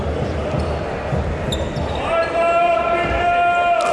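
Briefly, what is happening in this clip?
Basketball game sound in a large hall: a ball bouncing on the hardwood court, short shoe squeaks and players' and spectators' voices.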